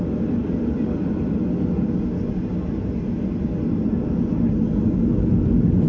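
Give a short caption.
Boeing 737-800's CFM56-7B jet engines spooling up to takeoff power, heard from inside the cabin over the wing.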